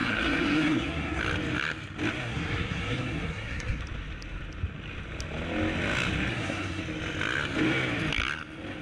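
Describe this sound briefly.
Motocross bike engine heard from an onboard camera, revving up and dropping off again and again as the bike rides the track, its pitch rising and falling with each surge, over wind and track noise.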